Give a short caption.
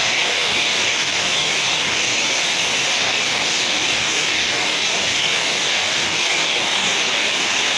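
Waterfall plunging down a rock face onto boulders: a steady, even rush of falling water with a bright hiss.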